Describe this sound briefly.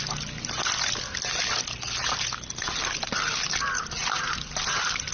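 Raw chicken pieces squelching and slapping wetly as a hand kneads them in a stainless steel bowl with mustard oil and coriander-leaf and green-chilli paste: irregular sticky smacks throughout.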